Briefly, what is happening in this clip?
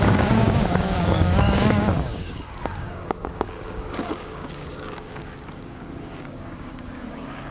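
Quadcopter drone's motors and propellers whining close to the microphone.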